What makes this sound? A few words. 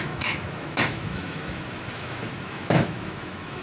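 metal knocks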